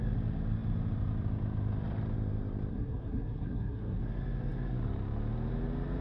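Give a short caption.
Benelli TRK 502 motorcycle being ridden: a steady run of engine and road noise.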